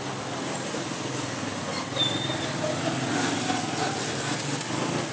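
Steady street-market ambience: a mix of passing traffic and indistinct background voices, with a brief high squeak about two seconds in.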